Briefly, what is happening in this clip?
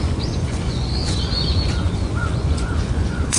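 Outdoor ambience: birds chirping repeatedly over a steady low rumble.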